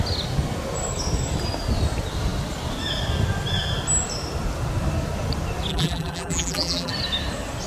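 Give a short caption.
Small birds calling with short high chirps over a steady low rumble.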